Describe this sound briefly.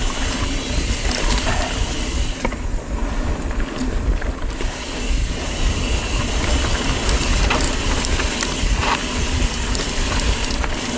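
Mountain bike riding down a dirt trail: wind rushing over the camera microphone, tyres rolling on the ground, and scattered knocks as the bike goes over rough terrain.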